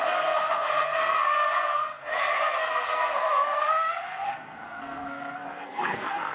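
A sports car's tyres squealing in a long, wavering screech as the car slides sideways through a corner, with a brief break about two seconds in. The squeal fades after about four and a half seconds, and a short sharp sound comes near the end.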